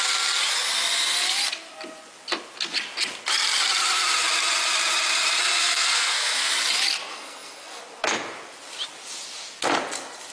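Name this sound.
drill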